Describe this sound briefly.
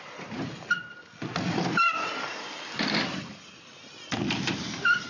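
A BMX bike riding on steel skatepark ramps: the tyres rumble as they roll over the metal, with several short high squeaks and a few sharp knocks as the bike lands and turns.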